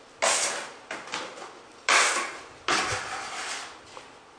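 Drywall taping tools, a metal hawk and a knife, being handled: three sharp scraping clatters about half a second, two seconds and three seconds in, the middle one loudest.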